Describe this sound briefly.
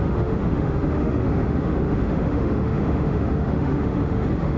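A car being driven, heard from inside the cabin: steady engine hum and tyre-on-road rumble, deep and even throughout.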